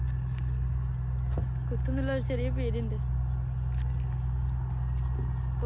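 A steady low hum runs under everything. A person's voice speaks briefly at the start and again for about a second, a little over one and a half seconds in.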